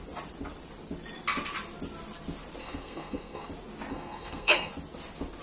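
Cashew and almond pieces being stirred while roasting in ghee in a pan: irregular light clicks and scrapes against the pan, with a sharper clink about four and a half seconds in.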